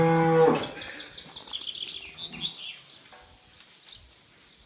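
Cow mooing: one long, low moo that stops about a second in, followed by faint high chirping.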